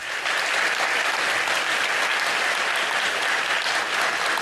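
A large audience applauding: dense, even clapping from many hands that swells up within the first half second and then holds steady.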